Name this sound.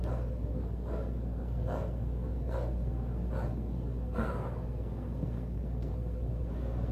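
breathing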